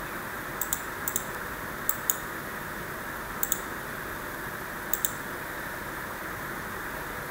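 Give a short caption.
Computer mouse clicks, about ten separate sharp clicks at irregular intervals, over a steady low hiss of room and microphone noise.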